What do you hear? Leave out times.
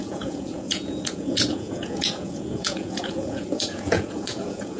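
Eating by hand: fingers mixing rice and chicken curry on a plate, and chewing, with a scatter of sharp, irregular clicks and smacks.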